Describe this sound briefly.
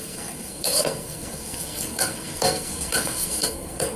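A metal spatula scrapes and knocks against a wok while stirring pieces of roast duck and chicken, over a steady sizzle of the meat cooking in a little water.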